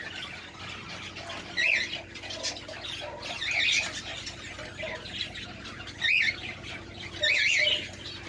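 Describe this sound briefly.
Small birds chirping on and off throughout.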